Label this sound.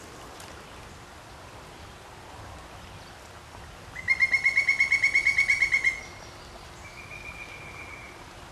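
animal call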